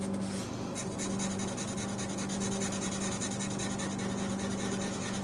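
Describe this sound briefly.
Black Sharpie felt-tip marker scribbling on textured watercolor paper, rapid back-and-forth strokes filling in a small shape.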